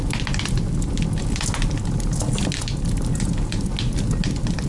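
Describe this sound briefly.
Wood fire burning in a fireplace: logs crackling with frequent irregular sharp pops over a steady low rush of the flames.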